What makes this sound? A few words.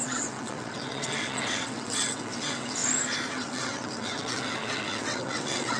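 blackbird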